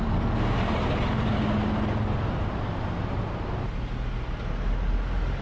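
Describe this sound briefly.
Road traffic heard from a moving bicycle: cars passing close by in the next lane, swelling and fading a few times, over a steady low rumble.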